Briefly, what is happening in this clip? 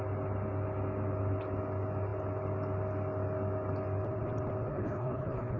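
Steady mechanical hum of a running electric motor, holding several fixed tones.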